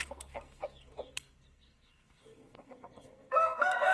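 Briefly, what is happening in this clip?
A rooster clucking softly.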